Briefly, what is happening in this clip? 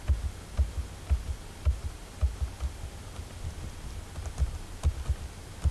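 Computer keyboard typing.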